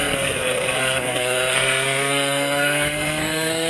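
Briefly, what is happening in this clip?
Onboard sound of a 100cc Arisco two-stroke kart engine running hard at high revs.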